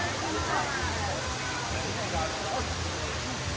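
Spectators chatting in front of a large aquarium, over a steady rushing noise and a low hum that set in suddenly and run on evenly.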